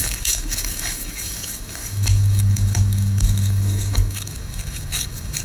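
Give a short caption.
Small metal clicks and taps from handling the parts of a clockwork toy locomotive's mechanism.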